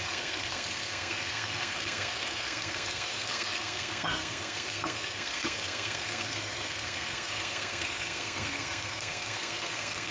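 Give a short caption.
Chicken thighs frying in a pan, a steady sizzling hiss, with a few short sharp clicks scattered through it.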